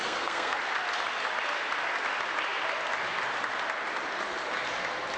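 Audience applauding, easing off slightly near the end.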